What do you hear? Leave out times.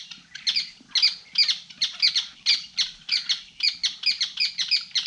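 Birds calling in the treetops.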